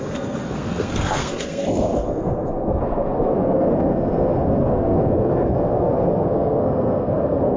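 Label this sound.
ocean waves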